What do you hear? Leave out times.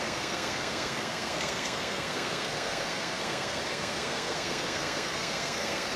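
Steady rush of a waterfall: an even, unbroken wash of falling-water noise.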